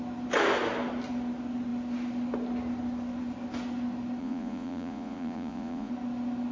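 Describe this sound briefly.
Steady electrical hum in a workshop.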